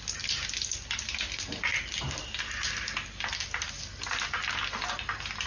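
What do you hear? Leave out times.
Cooking oil pouring in a stream into a hot nonstick frying pan, a faint splashing with scattered light crackles.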